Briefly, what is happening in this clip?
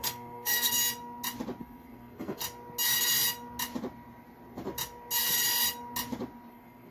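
Dot matrix printer printing.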